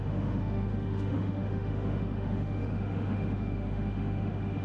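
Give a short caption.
Steady drone inside the cabin of an E3 series Shinkansen car standing at the platform.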